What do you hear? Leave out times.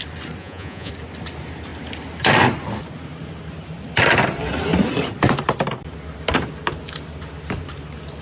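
Large glass and resin balls rolling down a marble-run board, knocking against each other and clattering into a clear catch box.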